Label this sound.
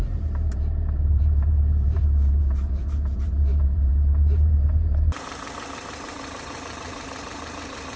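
car engine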